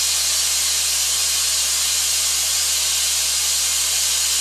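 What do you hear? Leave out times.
Air-powered (pneumatic) explosion-proof Spillmaster 200 vacuum running steadily: a loud, even hiss of compressed air as the hose sucks up barley grass powder, with a steady low hum beneath.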